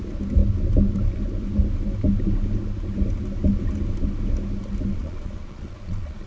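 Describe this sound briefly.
Low rumble and steady hum of a kayak moving under power, with irregular light knocks as trotline is paid out from a hand-held reel.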